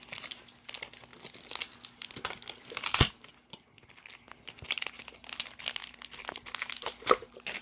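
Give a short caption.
Clear plastic wrapping and a small packet crinkling and tearing in hands, in quick irregular crackles.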